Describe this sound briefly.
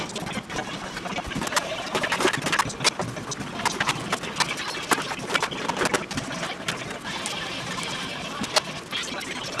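Kitchen clatter: irregular clicks and knocks of dishes and plastic bento boxes being handled, over a steady noisy background with faint voices.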